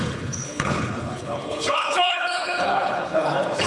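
Basketball game play in an echoing gym hall: the ball bouncing, with a sharp knock a little under a second in.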